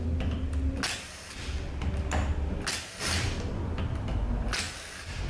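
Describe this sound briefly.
Sharp metallic clicks and clacks, about nine spread irregularly, from a socket tool working the bolts of a 66RFE transmission's aluminium oil pump as it is taken apart, over a low steady hum.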